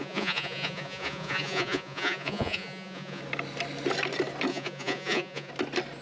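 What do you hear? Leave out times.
Quick, irregular metallic clicking and rattling from clutch plates, a drum and the input shaft inside a Ford 10R80 automatic transmission case as they are worked by hand onto their splines.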